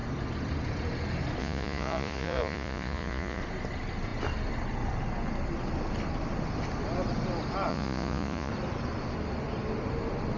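Cars passing on a busy city street, a steady traffic noise with a low rumble, with people's voices in the background.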